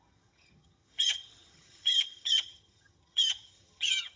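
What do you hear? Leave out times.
A young Eurasian magpie giving five short, harsh begging squawks.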